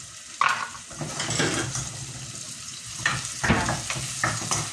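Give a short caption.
Onion, garlic and ginger sizzling in oil in a nonstick frying pan, sautéed as the base for chicken tinola. Early on a few knocks and scrapes as the chopped garlic and ginger are pushed off a cutting board into the pan.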